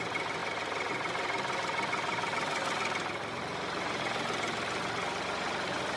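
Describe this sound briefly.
Tractor-style engine idling with a steady chug that keeps an even level throughout.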